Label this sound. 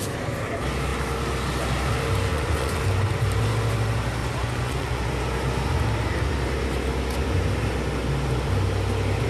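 car engine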